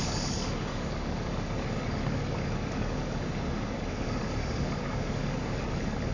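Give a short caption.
A 50 hp Yamaha outboard motor running steadily at low speed, over a wash of water and wind noise.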